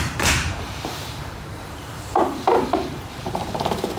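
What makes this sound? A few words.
body on mat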